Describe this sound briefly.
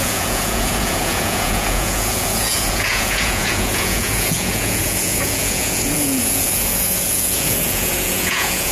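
Garden hose spray nozzle hissing steadily as it jets water onto a concrete kennel floor, with a few faint knocks now and then.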